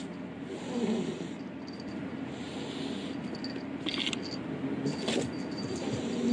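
Minuet cat hissing at a kitten several times in short bursts, some with a low falling growl, as a threat.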